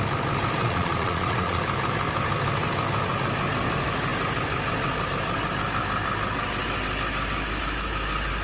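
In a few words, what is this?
truck engine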